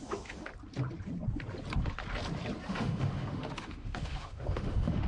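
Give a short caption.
Wind buffeting the microphone over water slapping against the hull of a small aluminium boat, with scattered light knocks and clicks.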